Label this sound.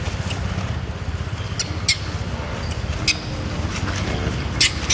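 macaque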